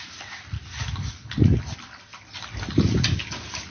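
Dog making low, grunting growls in three short bursts: about a second in, around a second and a half, and around three seconds.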